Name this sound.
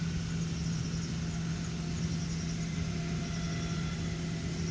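engine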